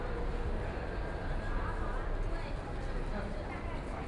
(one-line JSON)
{"title": "ESLITE SPECTRUM SONGYAN STORE - soundwalk", "date": "2013-09-10 14:26:00", "description": "ESLITE SPECTRUM SONGYAN STORE, Sony PCM D50 + Soundman OKM II", "latitude": "25.04", "longitude": "121.56", "altitude": "9", "timezone": "Asia/Taipei"}